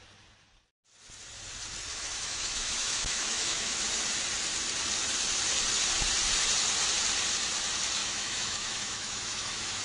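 N-gauge model train running along the track: a steady rushing hiss from its wheels and running gear. It starts abruptly after a brief silence about half a second in, is loudest just after it starts, and then eases slightly.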